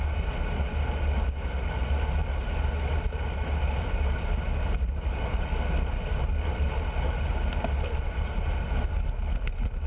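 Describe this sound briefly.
Steady wind buffeting and deep road rumble picked up by a camera on a road bike's handlebars while riding on tarmac.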